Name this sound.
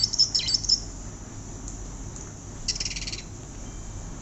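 bird chirping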